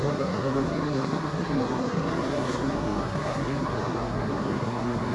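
Steady hum of a room ventilation fan: an even low drone with a hiss above it.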